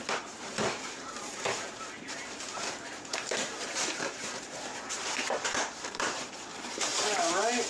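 Cardboard shipping box being opened by hand: rustling and scraping of cardboard, with a string of sharp knocks and clicks.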